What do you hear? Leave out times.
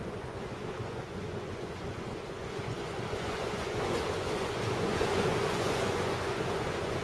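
Rough sea surging and breaking, the swell raised by a typhoon's outer winds, with wind buffeting the microphone.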